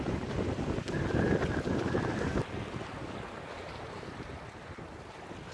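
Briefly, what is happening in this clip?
Wind buffeting the microphone aboard a small sailboat under sail, with water washing along the hull.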